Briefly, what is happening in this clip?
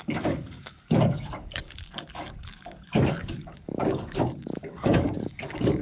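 Irregular knocks and splashes of choppy water slapping the hull of an aluminium jon boat, mixed with close handling noise as a small black drum is held and unhooked by hand.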